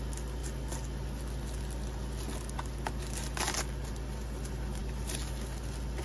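Scissors snipping through a clear cellophane sleeve, with soft clicks and plastic crinkling as it is opened. The loudest crinkle is a short one just past halfway.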